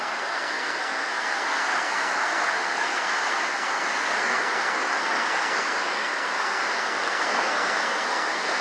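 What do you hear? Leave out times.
Ocean surf breaking over a rocky shoreline: a steady rush and wash of water with slow, gentle swells in loudness.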